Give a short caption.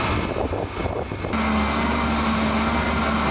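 PMC self-propelled pea viners running while harvesting: a steady machine drone with a hum of engine tones. The sound changes suddenly several times, as the shots change.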